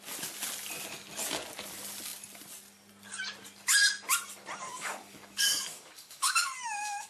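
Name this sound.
puppy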